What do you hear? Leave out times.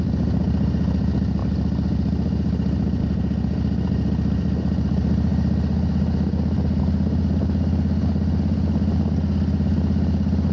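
Cruiser motorcycle engine running under way.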